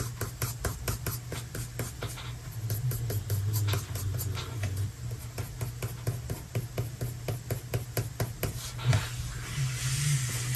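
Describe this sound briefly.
Colored pencil stroking on Fabriano Artistico watercolor paper, faint, in quick short strokes repeated many times.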